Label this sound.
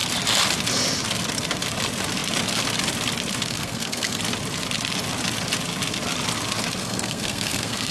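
paper bag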